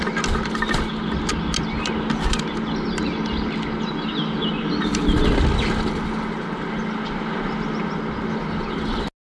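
A common starling moving about on a wooden bird-feeder: a run of sharp clicks and taps over the first few seconds, then a short rush of wingbeats about five seconds in as it flies off. A steady low hum lies underneath.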